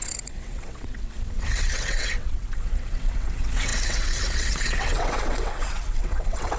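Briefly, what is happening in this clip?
Wind buffeting the microphone.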